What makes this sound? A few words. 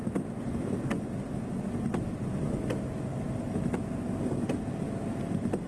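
rumble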